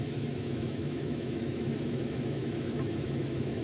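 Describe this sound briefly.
Steady roar of a gas wok stove and kitchen ventilation, a constant whooshing noise with a low hum that never changes, under a wok of sardines simmering in tomato sauce.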